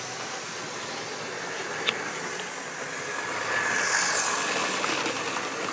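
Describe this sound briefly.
Model railway train running on the track.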